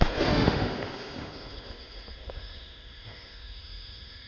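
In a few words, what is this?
firework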